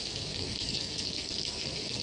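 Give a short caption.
Water spraying from a row of nozzles on a pipe along the top of solar panels: a steady hiss with scattered small drips and splashes on the wet glass.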